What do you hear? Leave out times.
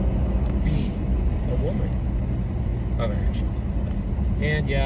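Steady low rumble of a car's road and engine noise heard inside the cabin, with a man's voice talking over it, fainter than the rumble.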